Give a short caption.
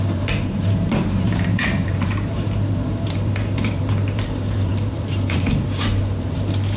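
Plastic clicks and light handling as the sliding plastic end holders of an LED retrofit aquarium tube are moved and set to length.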